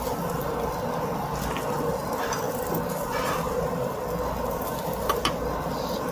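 Eel and shellfish sizzling on a tabletop grill over a steady hum, with a couple of light clicks of metal tongs a little past the middle.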